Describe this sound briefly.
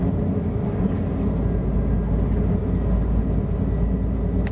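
Semi truck's diesel engine running at low speed while the rig creeps across a parking lot, heard from inside the cab.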